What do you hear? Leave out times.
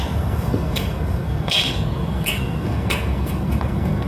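Go stones clicking on a wooden Go board and against each other as they are picked up and set down.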